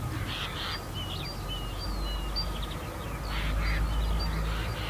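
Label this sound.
railbus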